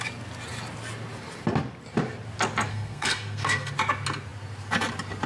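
Sheet-metal housing of a variable frequency drive being handled on a workbench: knocks and clinks of metal on the bench top, with two sharp knocks about half a second apart around one and a half seconds in as it is laid down flat, then lighter taps and rubbing.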